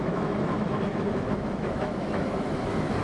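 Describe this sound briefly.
Osaka Metro 21 series subway train running at steady speed: an even rumble of wheels on rail with a few faint clicks.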